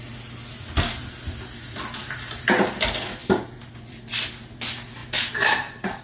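Kitchen items being handled on a counter: one sharp knock about a second in, then an irregular run of clicks, taps and short rustling strokes, over a low steady hum.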